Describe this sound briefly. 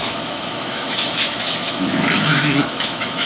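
Two dogs play-fighting, growling in low, wavering bursts, with scattered sharp clicks and scuffling from the tussle.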